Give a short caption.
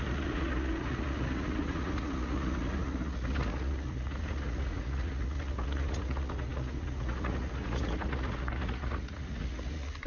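Mountain bike ridden along a rocky dirt singletrack: knobby tyres crunching over gravel and stones and the bike rattling over bumps, under heavy wind rumble on the camera's microphone.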